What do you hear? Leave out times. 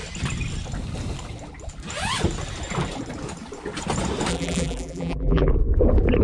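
Boat-deck sounds picked up by an action camera: a run of knocks and clatter over a steady low hum.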